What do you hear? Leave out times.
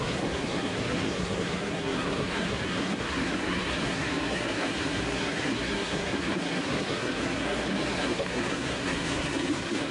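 A long CN freight train's cars rolling steadily past: autoracks, tank cars and covered hoppers, their steel wheels running on the rails.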